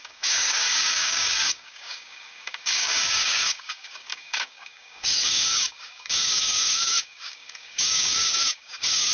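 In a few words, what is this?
cordless drill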